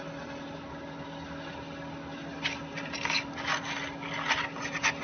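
A painted AT-ST model miniature being handled and turned over in the hands: a run of short scratching and rubbing noises from a little way past the middle, over a steady low hum.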